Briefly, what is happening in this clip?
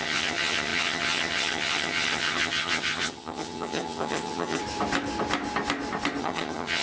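Power hammer forging a hot billet of forge-welded scrap steel.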